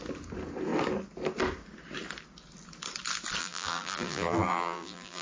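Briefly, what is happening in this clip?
Shell of a whole steamed lobster being cracked and torn apart by hand.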